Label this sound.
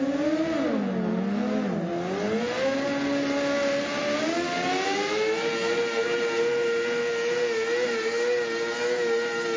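tractor engine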